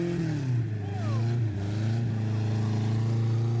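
Chevrolet Chevette's engine revving up and easing back within the first second, then holding a steady rev as the car drives across the grass.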